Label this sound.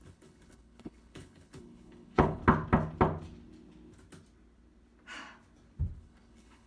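door knock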